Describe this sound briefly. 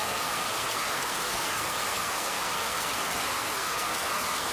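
Heavy rain falling: a loud, steady, dense hiss.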